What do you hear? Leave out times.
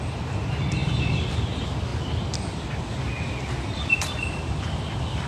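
Outdoor ambience of faint bird chirps over a steady low rumble on the microphone.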